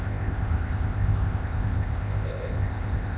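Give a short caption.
Mobile crane's diesel engine running at a steady low drone as the crane lowers a suspended rooftop AC unit onto a trailer.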